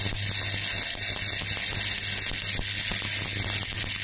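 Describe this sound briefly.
Manual stick (MMA) welding arc laying a fillet weld with a stainless-steel electrode.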